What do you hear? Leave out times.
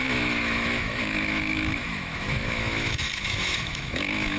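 Dirt bike engine heard from on board while riding through sand dunes, revving hard, its pitch climbing and falling again and again with throttle and gear changes, with a few short drops in the engine note.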